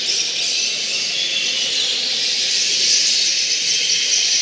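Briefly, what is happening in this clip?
A hall full of caged canaries and finches singing and chirping all at once: a dense, unbroken chorus of high trills and twitters.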